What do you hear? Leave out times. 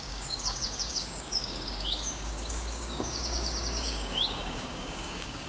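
Birdsong from several birds: many short chirps, quick downward-sweeping calls and rapid trills throughout, over a steady low outdoor rumble.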